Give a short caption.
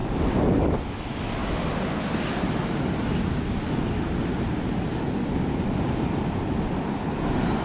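Ocean surf breaking and washing up over the sand in a steady rush, with wind buffeting the microphone.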